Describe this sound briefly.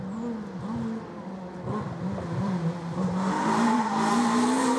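Renault Clio R3 rally cars, each with a naturally aspirated 2.0-litre four-cylinder, at full throttle on a stage. The engine note climbs steeply and drops back at each quick upshift, again and again. It comes in three separate passes.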